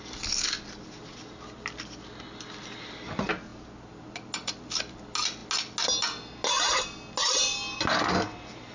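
Garlic press and kitchen knife working over a stainless steel bowl: a short squeeze about half a second in, then a quick run of sharp metal clinks and scrapes in the second half as the garlic is scraped off the press, some clinks ringing briefly.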